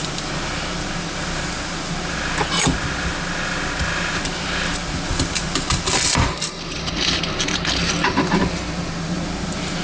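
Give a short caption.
Garlic cloves being peeled by hand and cut with a knife on a plastic cutting board: scattered small clicks and taps.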